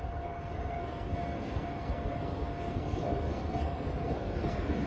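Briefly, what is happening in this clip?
Diesel freight locomotive hauling tank wagons approaches and passes.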